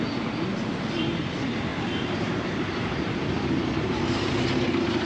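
Steady rumble of a vehicle in motion, with no sudden events.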